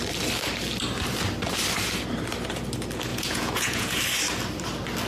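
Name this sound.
plastic packaging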